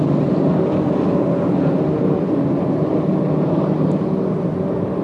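Formula 4 racing powerboats' outboard engines running at speed, a steady drone that slowly fades.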